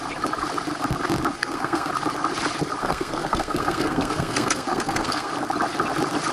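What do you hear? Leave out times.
Steady rushing of wind on the microphone and water streaming along a Santana 525 sailboat's hull while it sails.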